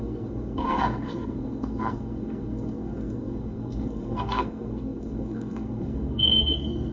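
Fingers picking cooked tilapia flesh off the bones on a wooden board: a few soft clicks and taps over a faint steady hum. About six seconds in comes a short high squeak, the loudest sound.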